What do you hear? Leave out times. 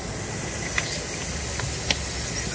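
Parboiled potatoes shallow-frying in oil in a cast iron skillet: a steady high sizzle.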